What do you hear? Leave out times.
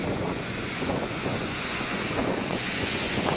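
Shallow sea surf washing over a sandy beach: small waves breaking and foam rushing in, a steady rushing with a brighter hiss now and then. Wind buffets the microphone throughout.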